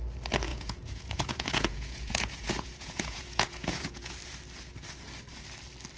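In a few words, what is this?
bubble wrap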